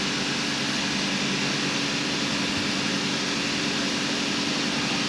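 Steady machine drone with a low hum.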